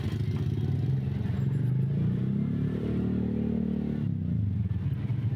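Motor vehicle engine running, revving up about one and a half seconds in, holding, then dropping back about four seconds in.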